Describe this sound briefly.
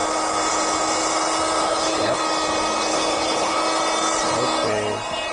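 Small electric air pump running steadily with a high, constant motor whine while it inflates an inflatable fish toy.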